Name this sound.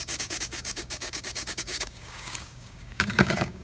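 sandpaper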